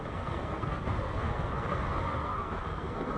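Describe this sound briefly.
Wind rushing over the microphone of a camera on a moving bicycle.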